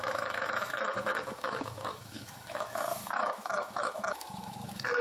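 Mating leopards growling: a long continuous growl, then a run of short growls, and another loud growl starting near the end.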